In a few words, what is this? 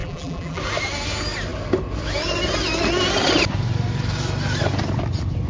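chicken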